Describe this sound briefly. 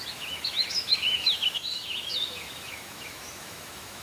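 Small birds chirping and calling over a steady background hiss.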